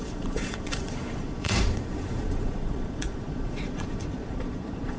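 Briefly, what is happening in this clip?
Trading cards and a clear plastic sleeve handled with gloved hands: faint rustling, sliding and scratching.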